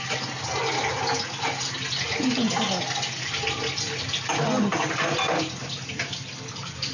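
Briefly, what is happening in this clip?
Steady noise of running water, with a few clicks and brief low voices.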